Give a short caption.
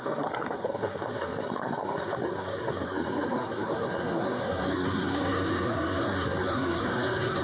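Polaris ATV engine running as the quad is ridden over grass.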